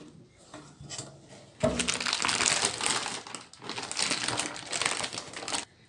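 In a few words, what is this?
parchment paper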